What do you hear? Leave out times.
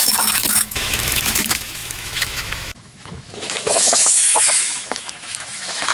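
Car tyre rolling over and crushing objects one after another.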